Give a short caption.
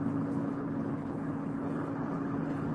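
Route bus diesel engine and road noise heard from inside the cabin as the bus cruises: a steady droning engine note over tyre noise.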